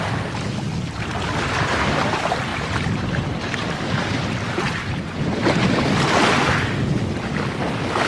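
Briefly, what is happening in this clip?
Small Baltic waves washing in over a pebble shore.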